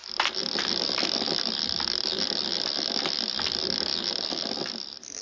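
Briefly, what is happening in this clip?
Wooden pull-toy horse on wheels rolling, a fast ratcheting clatter with a steady high whir.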